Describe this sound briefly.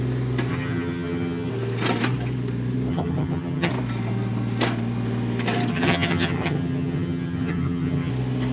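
Mini excavator's diesel engine running steadily under load while it digs a trench, with a whine that rises and falls, and several sharp cracks and knocks as the bucket breaks into the ground.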